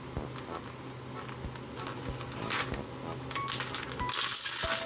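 Plastic wrapper of an individually packed sponge cake crinkling as it is handled and torn open: a few short crackles, then the loudest, dense crinkling about four and a half seconds in.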